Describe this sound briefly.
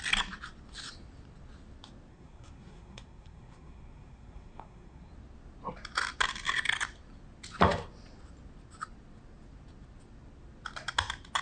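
Hook knife (spoon knife) cutting shavings out of the bowl of a wooden spoon.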